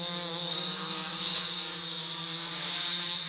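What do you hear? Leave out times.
3DR Solo quadcopter hovering and flying overhead on Emax MT2216 810KV brushless motors with Master Airscrew propellers: a steady multi-pitched whir with a high whine, the pitches wavering slightly as the motors adjust.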